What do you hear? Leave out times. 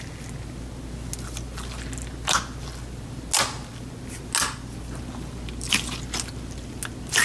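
Clear slime with star glitter worked by hand, squished, folded and stretched, giving scattered sharp clicks and bubble pops.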